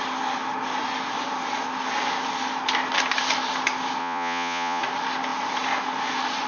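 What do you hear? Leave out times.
Wallpaper being handled and rubbed flat by hand onto a wall.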